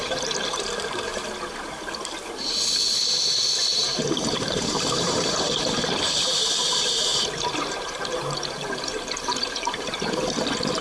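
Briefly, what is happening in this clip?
A scuba diver breathing through a regulator underwater.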